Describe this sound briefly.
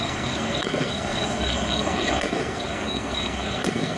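TNT Hope and Glory firework barrage cake firing shot after shot: a string of sharp bangs with continuous crackling and fizzing between them.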